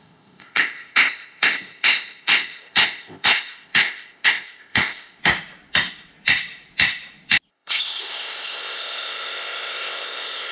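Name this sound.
hammer, circular saw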